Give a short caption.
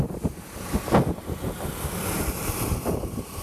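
Wind buffeting the microphone from a moving vehicle, in loud irregular gusts, over the rumble of road traffic.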